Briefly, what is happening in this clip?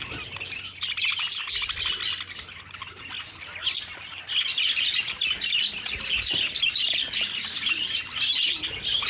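A colony of budgerigars chattering and chirping all at once, a continuous warbling babble of many birds with sharp clicks mixed in.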